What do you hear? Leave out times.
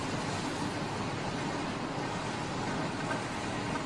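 Steady, loud machinery noise of a potato-processing line running: an even rush with a faint hum underneath and no distinct strokes or events.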